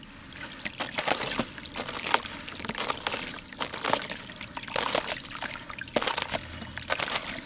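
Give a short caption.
Hands squeezing and crumbling lumps of reused cement in a plastic tub of water: irregular sloshing, trickling and splashing.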